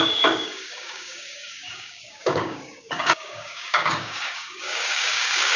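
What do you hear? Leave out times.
Wooden spatula stirring and scraping chicken pieces in a non-stick frying pan, a series of irregular scrapes and soft knocks.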